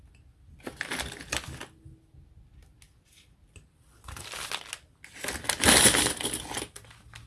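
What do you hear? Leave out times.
Paper pages rustling and being shuffled by hand in a few short bursts.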